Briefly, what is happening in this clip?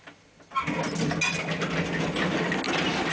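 1994 Schindler passenger lift's doors opening.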